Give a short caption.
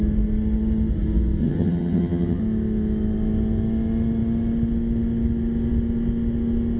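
Sport motorcycle engine running at a steady cruising speed, heard from on board the bike, with wind rushing over the microphone.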